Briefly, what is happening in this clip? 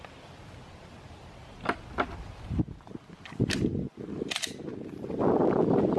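A few sharp clicks of a Glock 19 pistol being handled and readied.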